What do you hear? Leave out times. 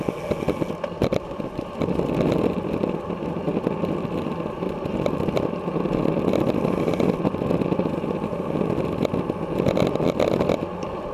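Wind rush on the microphone of a camera mounted on a road bicycle riding in a racing pack, with tyre and road noise and scattered sharp clicks and rattles from the bike.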